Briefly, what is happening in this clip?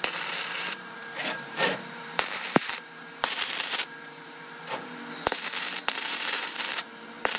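MIG welder arc crackling and hissing in stop-start bursts while welding steel plate.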